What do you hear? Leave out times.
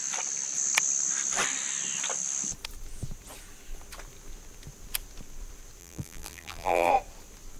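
A steady high-pitched insect drone.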